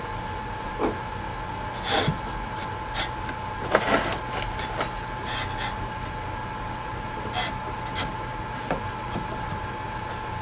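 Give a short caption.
Light scrapes, taps and clicks of a hand scribe against a wooden yardstick and a steel bar as the bar is shifted and a cut line is marked, over a steady faint hum.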